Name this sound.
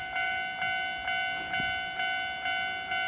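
crossing bell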